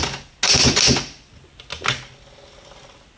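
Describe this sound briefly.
Olympia SG1 wide-carriage manual typewriter being typed on.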